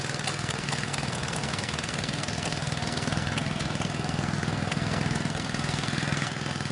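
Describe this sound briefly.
Garden tractor engine running steadily with a fast, even beat.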